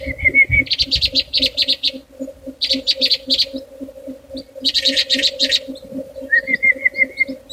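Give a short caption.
Wild birds calling close by.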